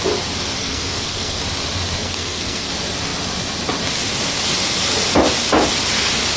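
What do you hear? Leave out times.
Metal tongs clink sharply against a steel colander and pot several times.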